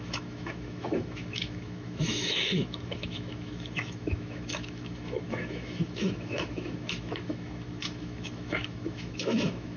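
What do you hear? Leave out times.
Close-miked mukbang eating of gamjatang, Korean pork-bone and potato soup: irregular chewing with many short wet mouth clicks and smacks. A few longer, louder bursts of eating noise stand out.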